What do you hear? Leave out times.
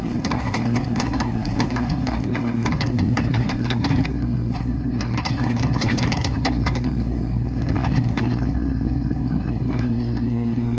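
Hitachi ZX16 mini excavator's small diesel engine running steadily while the boom, arm and bucket are worked.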